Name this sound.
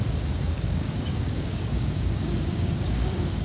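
insects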